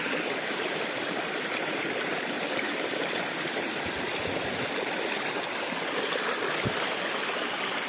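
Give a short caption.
A small creek's water running steadily, an even, unbroken hiss of flowing water.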